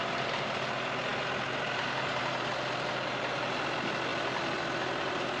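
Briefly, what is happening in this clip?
John Deere 5055D's three-cylinder diesel engine running steadily under load, driving a PTO rotary tiller working the soil.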